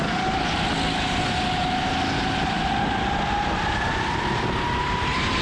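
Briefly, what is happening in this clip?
Racing kart engine running flat out on a lap, its pitch climbing slowly along the straights and dropping sharply several times as it lifts and brakes for corners, over a constant rumble of vibration.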